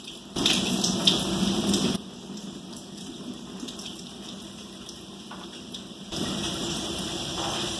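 Juice from a can of pineapple pouring and trickling into a kitchen sink as the can is drained, heavier for about a second and a half starting half a second in and again near the end.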